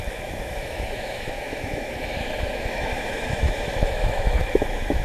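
Muffled underwater sound from a submerged camera: an uneven low rumble of water moving against the housing, with a few small knocks and gurgles and a louder stretch a little past the middle.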